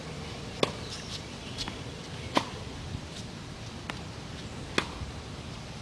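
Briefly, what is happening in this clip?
Tennis ball struck with a racket in a rally.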